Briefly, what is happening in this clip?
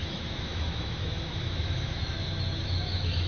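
Insects droning in one steady high-pitched whine over a continuous low rumble.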